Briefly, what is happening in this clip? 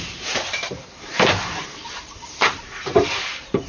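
Wooden rolling pin rolling and rubbing over a sheet of pasta dough on a stone slab, with knocks and handling noise from the pin.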